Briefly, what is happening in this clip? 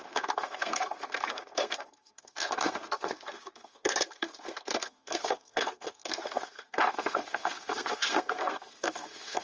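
Cardboard box, foam packing and a plastic bag rustling, scraping and crinkling in an irregular run of handling noise as a mitre saw is unpacked.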